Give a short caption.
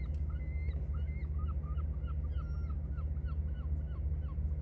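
Gulls calling over the harbour: many short, overlapping cries all the way through, above a steady low rumble.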